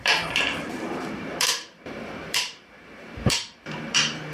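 Sharp metal knocks and taps, about five spread through a few seconds, from tools working on a manual transmission's case; the loudest, a little past three seconds in, is a heavier thump.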